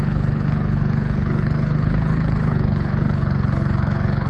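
Longboat outboard motor running steadily under load, pushing upstream against a strong current; its level dips briefly near the end.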